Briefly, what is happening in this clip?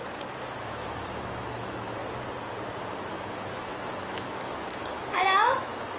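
A steady background hiss with a faint low hum, broken by a few short high vocal sounds from a child, one of them a quick rising squeal.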